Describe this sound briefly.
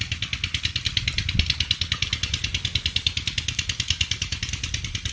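An engine running steadily at idle, with a fast, even pulse.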